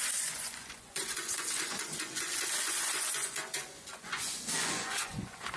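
Cracked candlenuts, hard shell fragments and kernels, falling from a nut-cracking machine's chute and clattering into a plastic crate. From about a second in they make a dense run of sharp clicks.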